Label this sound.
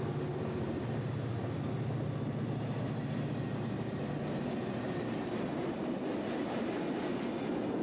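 freight train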